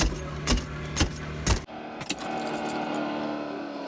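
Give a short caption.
A laminated car windshield being struck repeatedly with a long-handled bladed hand tool.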